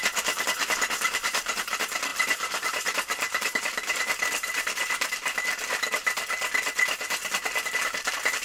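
Ice cubes rattling inside a metal two-tin Boston cocktail shaker as a drink is shaken hard, a dense continuous clatter of ice against tin.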